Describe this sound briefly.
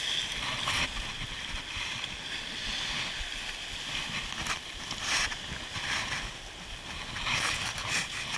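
Sea washing against coastal rocks and wind buffeting the microphone, a steady rushing noise with low rumble.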